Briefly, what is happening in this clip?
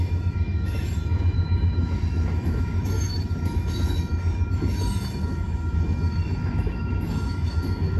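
Freight cars rolling past through a grade crossing: a steady low rumble of wheels on rail, with steady high-pitched wheel squeal and scattered short screeches over it.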